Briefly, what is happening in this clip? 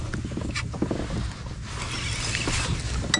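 Sounds of a fishing kayak on the sea: a steady low wind rumble on the microphone with water noise, and scattered sharp knocks and clicks against the hull and gear.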